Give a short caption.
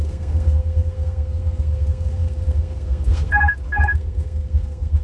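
Cockpit noise of an Airbus A330 rolling out after landing.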